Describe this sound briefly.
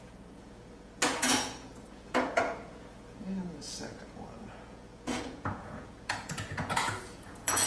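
Irregular clinks, knocks and scrapes of a metal spoon against tin cans and a metal strainer as canned corn is spooned out and drained.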